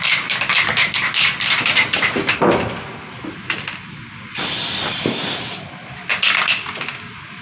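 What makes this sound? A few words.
spray can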